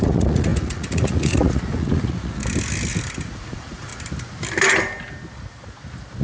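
BMX bike's rear hub ratcheting in rapid clicks as the bike rolls and coasts, over tyre rumble on concrete. About four and a half seconds in comes a single sharp clank with a short ring.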